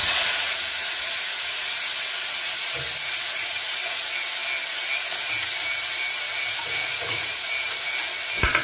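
Sliced onions dropped into hot oil in a kadai, sizzling loudly and steadily, with a few light knocks near the end. The sizzle cuts off suddenly just before the end.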